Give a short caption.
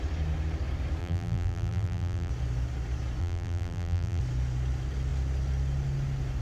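Bucket truck's engine running steadily near idle, its speed stepping down and back up a few times.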